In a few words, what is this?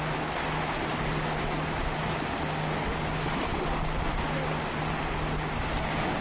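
ocean waves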